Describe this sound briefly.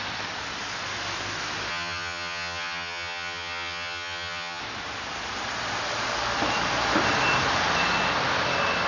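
Steady rain and street traffic on wet roads.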